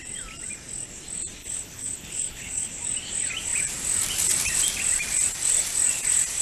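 Wild bush ambience: an insect chirping in an even, high-pitched pulse about three times a second, with scattered whistled bird calls. It grows gradually louder.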